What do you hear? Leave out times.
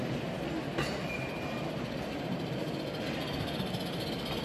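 Small live-steam garden-railway locomotive and its train on the layout: a steady hiss and rumble of the running train over the track.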